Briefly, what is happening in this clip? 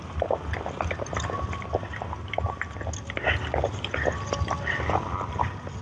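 A measuring wheel rolled along asphalt by a person walking: a run of irregular clicks and taps.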